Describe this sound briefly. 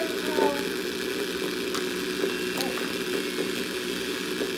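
Small electric motors of toy remote-control battle robots whirring steadily as they drive and shove each other, with scattered plastic clicks and knocks from their bumping.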